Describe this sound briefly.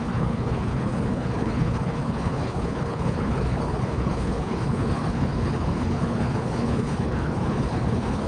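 Steady machine hum and rumble with a constant low droning tone, the ambience of a high-speed railway station platform; no change in pitch or loudness.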